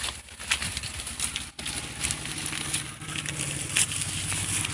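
Footsteps rustling and crackling through tall dry grass and weeds, over a low steady rumble.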